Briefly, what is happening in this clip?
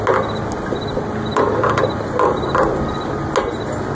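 Irregular clicks and knocks from a tilt-over antenna mast's mechanism as the mast moves, picked up by a phone strapped to the mast.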